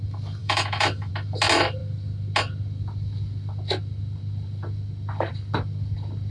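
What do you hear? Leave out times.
Kittens playing on a pad-covered floor: scattered bursts of rustling and scrabbling.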